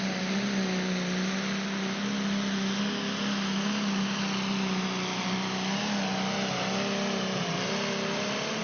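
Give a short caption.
A turbocharged 466 cubic inch diesel in a Light Limited pulling tractor runs flat out under the heavy load of a pulling sled.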